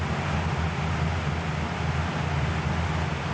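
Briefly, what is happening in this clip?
Steady rush of air from the electric blowers that force air through paddy drying bins.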